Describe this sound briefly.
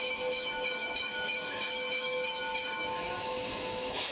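Steam locomotive hissing steam.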